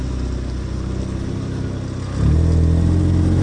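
Audi TT RS's turbocharged five-cylinder engine pulling the car slowly up a steep dirt slope, running at low revs at first. About two-thirds of the way in the throttle opens and it gets louder, then holds a steady note under load.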